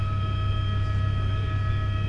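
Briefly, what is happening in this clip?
Helicopter cabin noise heard from inside the cockpit: a steady low rotor and engine drone with several steady high whining tones over it.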